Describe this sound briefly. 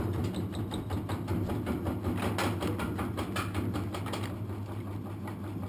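A Carroll Engineering kindling machine runs with a steady hum from its 1 hp motor and flywheel.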